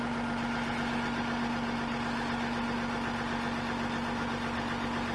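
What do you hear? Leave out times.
Diesel engine idling steadily, with a strong constant hum.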